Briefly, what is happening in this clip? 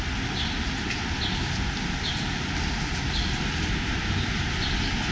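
City street ambience: a steady low traffic rumble.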